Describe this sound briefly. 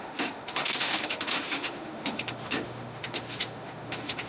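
Dogs' claws clicking and scrabbling on wooden deck boards as two dogs play-wrestle: a dense run of quick taps and scuffs. A low steady hum comes and goes underneath.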